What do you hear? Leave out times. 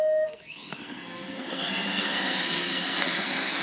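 iRobot Roomba 870 robot vacuum starting up: a button click with a short beep.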